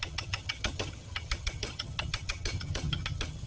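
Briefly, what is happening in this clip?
Steel wood chisel chopping and paring out a joint in hardwood: quick runs of sharp taps on the chisel, broken by heavier scraping as the blade is levered and pushed through the wood.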